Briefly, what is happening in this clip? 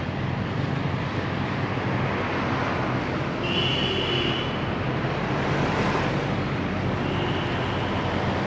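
Night road traffic.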